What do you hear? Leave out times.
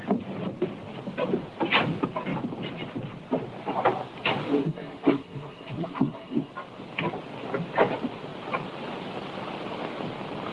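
Scuffle of men tying a struggling captive into a wooden chair: irregular knocks, shuffles and rustles at uneven intervals, over the steady hiss of a worn early-sound-film soundtrack.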